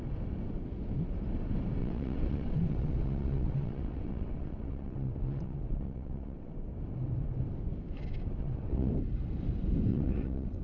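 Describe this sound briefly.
Airflow buffeting the camera microphone in flight under a tandem paraglider: a steady low rumble that swells and eases a little.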